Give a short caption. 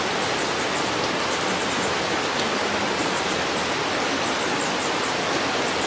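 Steady rain falling in a spruce forest: an even, unbroken hiss of drops, with a faint rapid high-pitched ticking that comes and goes.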